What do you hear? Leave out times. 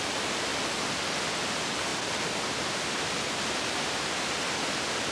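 Steady, even hiss with no other sound, the noise floor of a soundtrack-less old home-movie transfer.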